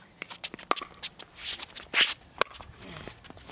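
Pickleball rally: paddles popping against the plastic ball several times, the sharpest hits about a second in and a little past halfway, with quick footsteps and shoe scuffs on the hard court.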